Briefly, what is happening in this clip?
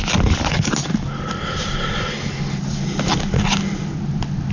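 Trading cards being handled and shuffled.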